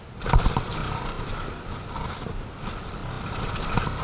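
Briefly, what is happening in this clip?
Mountain bike rattling down a rough dirt trail.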